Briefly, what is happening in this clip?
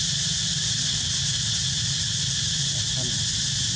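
Steady chorus of forest insects buzzing on an even high pitch, over a low steady rumble.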